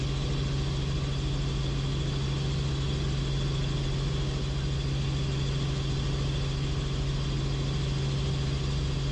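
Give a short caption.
Helicopter in flight: a loud, steady drone of engine and rotors, with a constant low hum and fainter, higher steady whines over it.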